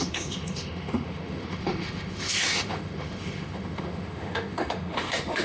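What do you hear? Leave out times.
Scattered light clicks, knocks and scrapes as a KTM Duke's front wheel is handled and worked into place between the fork legs.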